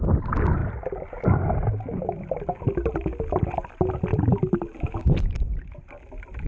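Water sloshing and gurgling, with wavering muffled tones in the middle. The sound drops out for an instant near the end.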